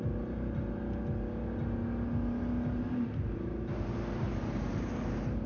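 Car engine running steadily while driving, heard from inside the cabin, with a low road rumble underneath. A rushing noise swells about three and a half seconds in and fades about two seconds later.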